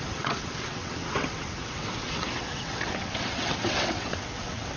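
Steady high-pitched insect drone, with a few short knocks and rustles from close handling, the loudest about half a second in.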